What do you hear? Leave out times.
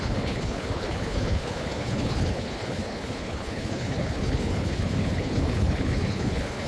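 Small waves washing in over a sandy shore: a steady rush of surf, with wind on the microphone.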